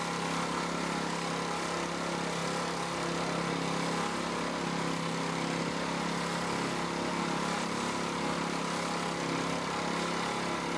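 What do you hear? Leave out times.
Honda E1500 generator's engine running steadily, just started on full choke after its carburettor was cleaned.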